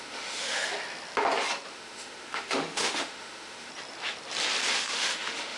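Handling noise from a large steel-and-plastic PC tower case in its plastic bag: one loud knock about one and a half seconds in, a few lighter knocks about halfway through, and a rustle of plastic near the end.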